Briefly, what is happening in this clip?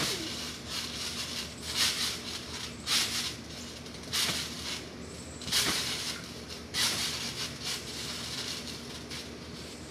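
Trampoline being jumped on.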